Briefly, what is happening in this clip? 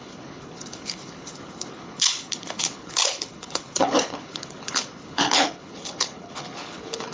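Clear sticky tape pulled off its roll and wrapped around the joint of cardboard toilet-paper tubes, with irregular crackles and clicks of tape and cardboard being handled.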